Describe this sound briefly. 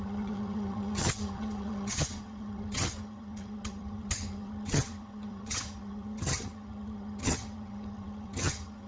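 MIG welder laying a long series of short tack welds on a rusty steel headlight bucket.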